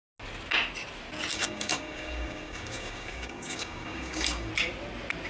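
Small hand work at a wooden workbench: one sharp click about three-quarters of a second in, then a scattered run of lighter clicks and snips.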